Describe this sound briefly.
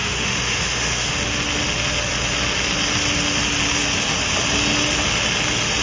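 Lesli All Inclusive 120 ground fountain firework burning, a steady hissing spray of sparks.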